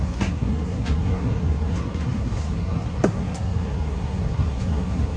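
Steady low hum of a Boeing 777-300ER's cabin air while parked at the gate, with a few light clicks and one sharper plastic click about three seconds in as a storage compartment door beside the seat is unlatched and swung open.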